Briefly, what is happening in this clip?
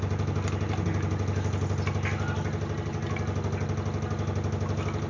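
A steady, loud motor-like drone with a low, fast churning flutter.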